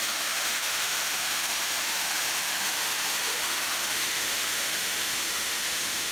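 Steady rushing hiss of a waterfall, even and without a beat, growing slightly fainter over the few seconds.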